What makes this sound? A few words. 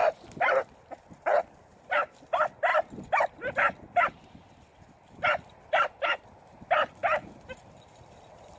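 dog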